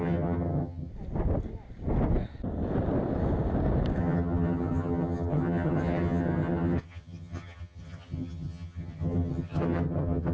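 Strong wind buffeting the camera microphone in gusts, a dense low rumbling noise that drops away suddenly about six and a half seconds in and surges back near the end.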